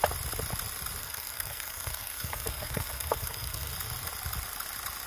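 Footsteps crunching in snow, faint and muffled through an action camera's waterproof housing: irregular soft crunches over a low rumble.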